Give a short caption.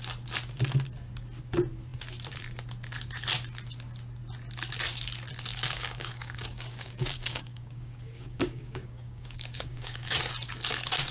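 Hockey-card packs being torn open by hand, their wrappers crinkling in irregular rustling bursts, with sharp clicks of cards being handled and stacked. A steady low hum runs underneath.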